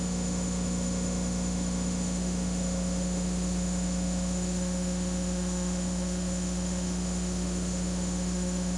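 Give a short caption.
Steady electrical mains hum on an old recording, a low buzz with a thin high whine above it, holding unchanged throughout.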